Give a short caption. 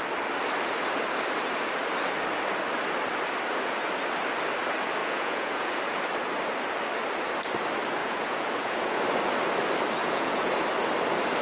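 Steady rushing water noise from a river or stream.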